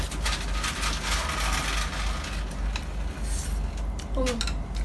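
Instant noodles being slurped and chewed, eaten with chopsticks: a drawn-out hissy slurp over the first few seconds, with small clicks. A steady low hum runs underneath.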